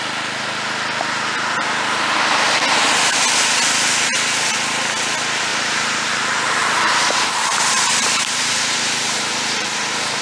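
Hiss of tyres on wet pavement, swelling twice as vehicles pass, over a faint steady engine hum.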